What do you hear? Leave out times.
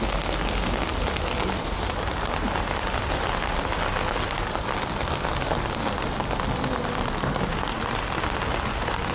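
Steady rain falling, with many light ticks of drops striking umbrellas.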